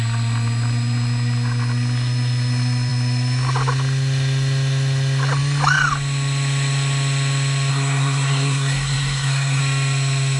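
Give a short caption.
Electric motor and propeller of a Skywalker 1900mm RC plane droning steadily in flight.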